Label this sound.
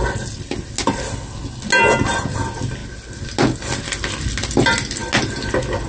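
kitchenware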